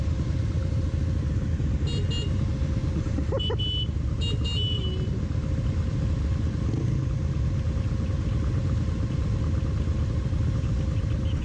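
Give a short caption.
Quad (ATV) engine idling steadily close by.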